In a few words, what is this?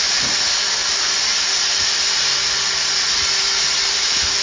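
robot vacuum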